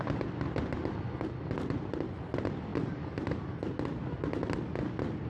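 Aerial fireworks bursting: sharp bangs in quick, irregular succession, several a second.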